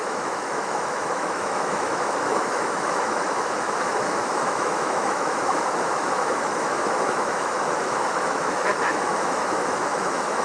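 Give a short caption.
River rapids rushing steadily over rocks, a constant even roar of white water. Faint high chirps come through now and then.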